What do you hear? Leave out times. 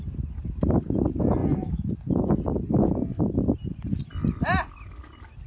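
Outdoor sounds in a camel herd: voices and animal calls over a steady low rumble.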